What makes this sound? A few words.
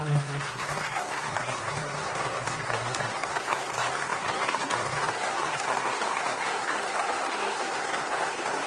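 applause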